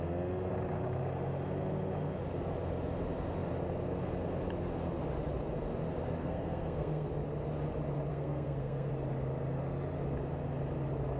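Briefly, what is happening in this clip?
Polaris XCR 800 Switchback snowmobile's two-stroke twin engine running under way over a steady rush of noise.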